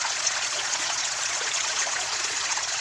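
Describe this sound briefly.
Water in a small shallow stream flowing fast over a grassy bank, a loud, steady rush.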